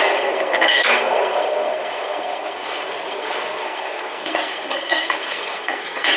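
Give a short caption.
A puppy pushing and mouthing a small metal object on a tile floor, knocking it about so that it clinks and rings against the tiles.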